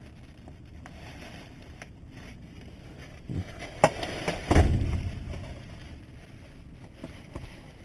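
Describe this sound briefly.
Plastic garbage bags rustling and crinkling as they are pulled and shifted by hand, with a few sharp knocks from objects inside them.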